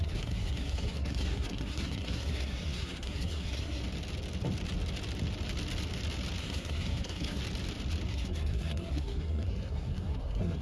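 Wet snow and sleet hitting the windshield and roof of a moving minivan, over steady tyre and road noise, with the wipers sweeping the glass.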